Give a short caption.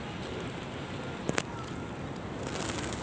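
Steady open-air noise around a large flock of feral pigeons on open pavement.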